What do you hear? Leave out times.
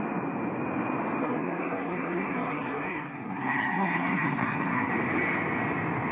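Ilyushin Il-76MD's four turbofan engines running on a low pass and landing approach: a steady jet rumble that slowly grows louder.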